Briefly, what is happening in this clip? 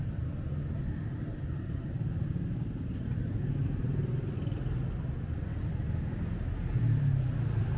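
Street traffic.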